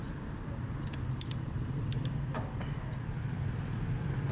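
Steady wind and road rumble from riding a Polygon Siskiu D5 mountain bike along a city street, with a few sharp clicks and rattles from the bike.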